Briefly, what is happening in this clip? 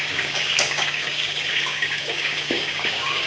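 Pork leg deep-frying in hot oil in a steel wok: steady sizzling.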